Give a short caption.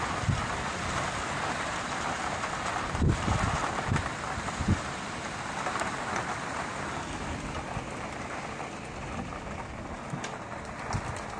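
Rain falling steadily in an even hiss.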